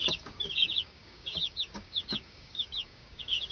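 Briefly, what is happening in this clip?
A brood of two-week-old chicks peeping without pause, many short high chirps overlapping.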